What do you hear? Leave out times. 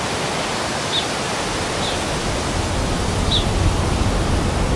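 Wind hissing steadily over open bush.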